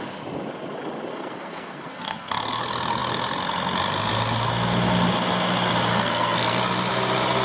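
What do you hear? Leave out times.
Kubota M6040SU tractor's four-cylinder diesel engine running under load as it pushes mud with its front blade.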